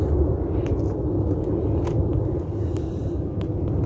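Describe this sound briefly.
Footsteps crunching and scraping on loose lava rubble and ash.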